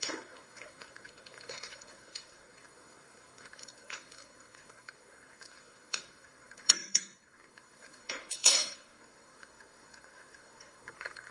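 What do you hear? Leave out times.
A metal spoon scraping and clinking against the side of a stainless steel pot while stirring spaghetti.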